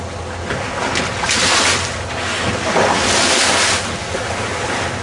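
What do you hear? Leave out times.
Catamaran under way at sea: a steady low drone with rushing water and wind on the microphone.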